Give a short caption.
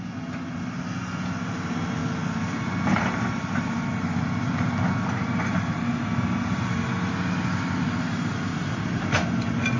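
Excavator's diesel engine running steadily under load.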